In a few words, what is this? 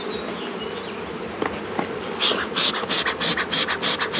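bee smoker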